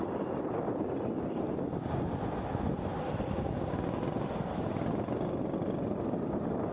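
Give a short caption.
Rental go-kart driven at speed around a track: a steady, loud drone of the kart's motor, its pitch wavering up and down through the corners.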